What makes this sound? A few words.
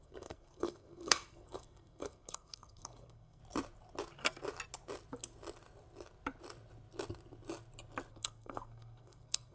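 chewing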